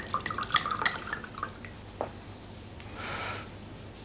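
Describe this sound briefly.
Wine glugging from a bottle into a wine glass in two separate pours.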